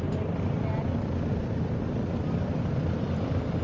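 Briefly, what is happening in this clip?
Boeing B-29 Superfortress's four Wright R-3350 radial engines running as the bomber taxis: a loud, steady, deep drone of engines and propellers.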